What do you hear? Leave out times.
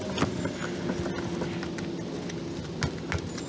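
Camping gear being handled and packed: a few sharp clicks and clinks of cook-kit items and pouch hardware.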